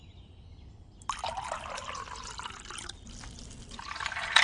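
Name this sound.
pouring water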